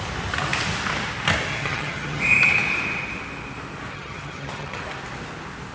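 Two sharp knocks of stick and puck on the ice or boards, then a single steady referee's whistle blast lasting just over a second, stopping play, over the hollow background noise of the ice rink.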